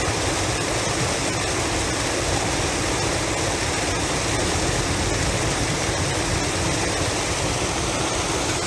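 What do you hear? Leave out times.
Waterfall: a steady, unbroken rush of falling water.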